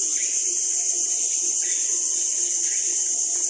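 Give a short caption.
Steady high-pitched drone of an insect chorus in the mangroves, holding at one level throughout.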